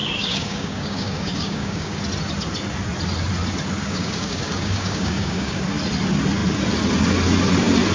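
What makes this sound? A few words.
birds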